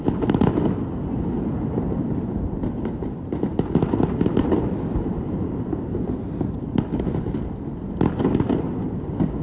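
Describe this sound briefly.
Fireworks display.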